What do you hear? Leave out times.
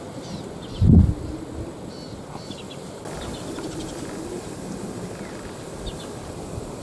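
Savanna bush ambience: a steady high hiss with scattered short, high bird chirps.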